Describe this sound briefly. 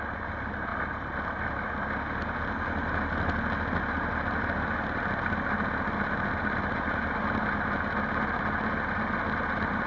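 Polaris Sportsman 570 ATV's single-cylinder engine running steadily.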